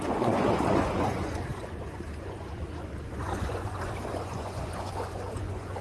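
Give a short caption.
Small sea waves washing and lapping against lava rocks, swelling and easing.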